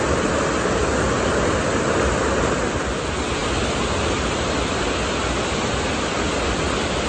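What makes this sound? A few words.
weir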